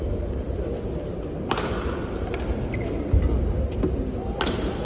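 Badminton rally: two sharp strikes of a racket on the shuttlecock, about three seconds apart, with a dull thud between them, over a steady low hall rumble.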